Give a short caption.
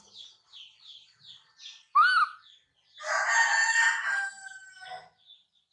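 Birds calling: a small bird chirps over and over in a quick, steady rhythm.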